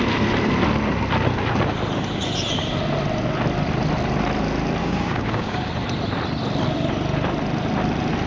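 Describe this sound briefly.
Go-kart engines running hard, heard from on board a kart: the engine note climbs slowly.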